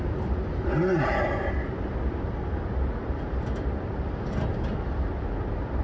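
A man's short voiced sigh of exertion about a second in, rising then falling in pitch, while he works on the parallel bars. Otherwise only a steady low background hum.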